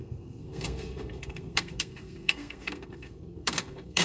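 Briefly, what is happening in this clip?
Scattered sharp clicks and metallic taps as parts and tools are handled in an engine bay.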